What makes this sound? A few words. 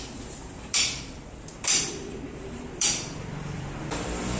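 keyboard parts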